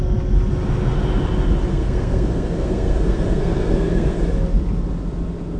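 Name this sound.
rumble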